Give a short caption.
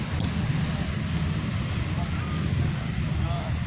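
A football kicked on a grass pitch.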